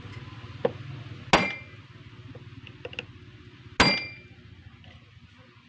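Two hard metal-on-metal hammer blows, about two and a half seconds apart, each ringing briefly. They are driving a bar set against a mini chainsaw's clutch to knock it loose.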